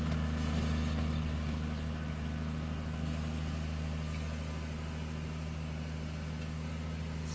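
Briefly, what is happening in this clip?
Tractor engine running steadily while towing a trailed land grader through soil.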